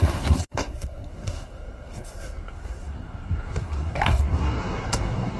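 Mostly quiet indoor room tone with a few faint knocks and clicks, one clearer knock about three and a half seconds in. At the very start, a short burst of outdoor wind noise is cut off suddenly.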